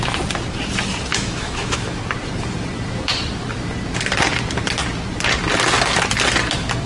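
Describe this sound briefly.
Thin plastic packaging crinkling as it is handled.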